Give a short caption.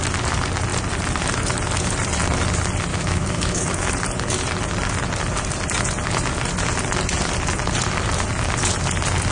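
Steady rain falling on hard surfaces, with a dense scatter of close drop ticks over an even hiss and a low steady hum underneath.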